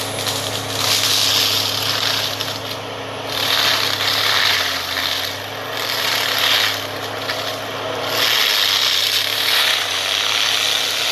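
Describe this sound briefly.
SEVE forestry mulcher on a Euromach R145 walking excavator shredding brush and reeds.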